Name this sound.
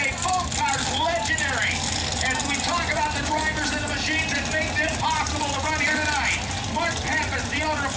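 race car engine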